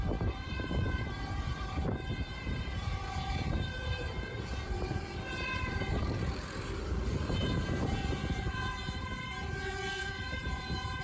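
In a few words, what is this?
siren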